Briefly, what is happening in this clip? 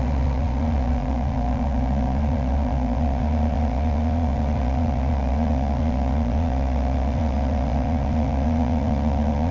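Single-engine light airplane's piston engine and propeller at low power over wind rush as it rolls down the runway.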